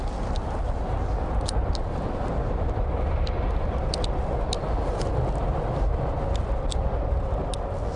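Steady low rumble of road traffic, with scattered small sharp clicks as hands handle a baitcasting reel with its side plate off.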